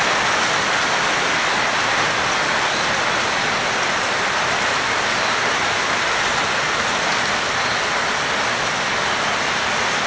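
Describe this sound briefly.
Heavy rain pouring through a wire-mesh aviary roof onto leafy plants and brick: a steady, even hiss that holds at one level throughout.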